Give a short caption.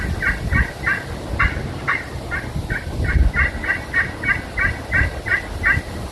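Zebrawood pot-style friction turkey call with a glass and aluminum playing surface, scratched out in a long series of short, high yelping notes.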